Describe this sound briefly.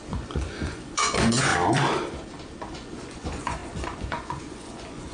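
Screwdriver turning a screw into a clear plastic robot collar, and hands shifting the collar on its Lazy Susan bearing: scattered small clicks, taps and rubs of plastic and metal.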